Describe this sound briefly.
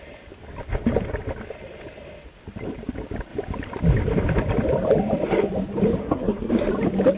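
Scuba diver breathing underwater, heard through an underwater camera.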